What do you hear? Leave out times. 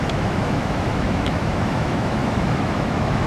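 Pacific Ocean surf at a king tide, waves breaking and washing in foam over a flooded beach and rocks, a steady rush of water with wind buffeting the microphone.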